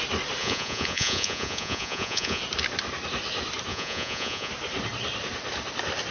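A few sharp scrapes of a ferro rod being struck to light kindling in a steel fire ring, the clearest about a second in and near the end, over a dog's soft panting.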